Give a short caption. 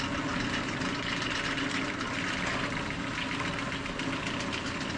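Bale elevator running steadily, carrying small square hay bales up into a barn's hay mow, a continuous mechanical clatter.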